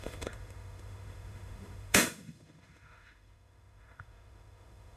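A single shotgun shot about two seconds in, sharp and loud with a short ringing tail. Wind rumbles on the microphone, with a few faint clicks of handling near the start.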